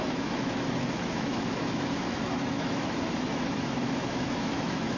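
Steady low drone of engines running at idle, level and unbroken.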